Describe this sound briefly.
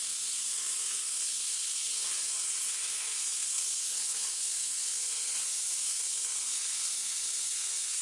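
Hand-held plasma cutter cutting 14-gauge sheet metal: a steady, loud hiss of the arc and air jet, with a steady tone underneath.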